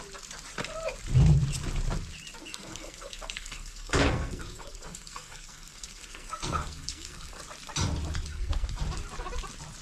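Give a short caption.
Chickens clucking, with short scattered calls throughout. Two dull thumps.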